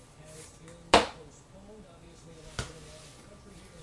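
Two sharp clicks of a hard clear plastic card case being handled, a loud one about a second in and a softer one near three seconds.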